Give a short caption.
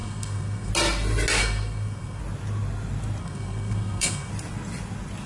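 Steel ladle stirring a simmering vegetable curry in a pan.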